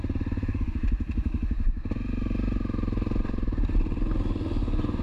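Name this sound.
motorcycle engine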